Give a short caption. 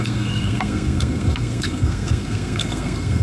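A man chewing a mouthful of shrimp salad with fresh greens and flowers, making sharp, wet mouth clicks at irregular intervals over a steady low rumble.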